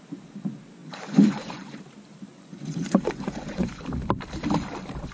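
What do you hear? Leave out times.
Water splashing and knocks against a fishing kayak's hull while a largemouth bass is fought and landed, in irregular bursts with a low rumble.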